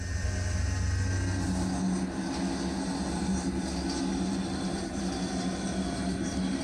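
Tormach Slant Pro CNC lathe turning a steel spindle under flood coolant: the spindle runs with a steady hum while coolant spray hisses over the part.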